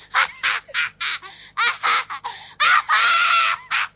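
A girl's high-pitched laughter in quick repeated bursts, rising into one long, loud shriek of laughter about three seconds in.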